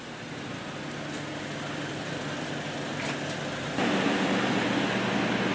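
Ambulance engine running with a steady low hum, siren off. It fades in and steps up louder about three and a half seconds in.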